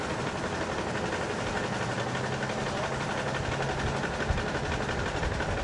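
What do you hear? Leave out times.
Heavy diesel engines of a wheel loader and a big-rig truck running steadily.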